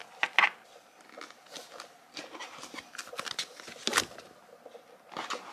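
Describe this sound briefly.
Sheets of nail water-slide decals and plastic storage containers being handled: intermittent rustling, light taps and clacks.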